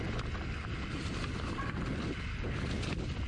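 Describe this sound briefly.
Wind buffeting a moving on-board camera microphone, mixed with the rumble and rattle of a bike running over rough ground.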